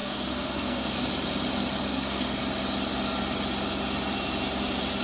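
TimberKing 2220 band sawmill running steadily, its engine under load as a resharpened carbide-tipped band blade cuts through a log.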